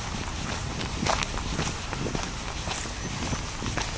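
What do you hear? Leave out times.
Footsteps of a person walking at a steady pace on a sandy, fine-gravel park footpath.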